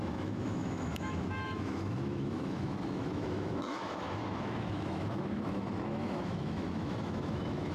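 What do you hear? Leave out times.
Engines of a convoy of drift cars running and revving, a steady overlapping roar of rising and falling engine notes.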